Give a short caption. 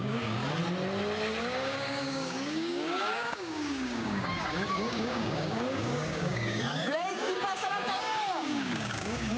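Stunt motorcycle engines revving hard, the pitch rising and falling again and again, with tyre squeal as the rear tyres are spun in smoky burnouts to warm the cold tyres.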